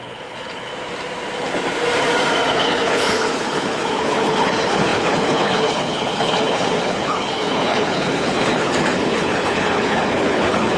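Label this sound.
freight train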